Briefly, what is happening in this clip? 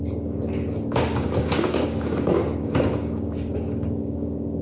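Cooking utensils and packaging being handled while cocoa powder is measured.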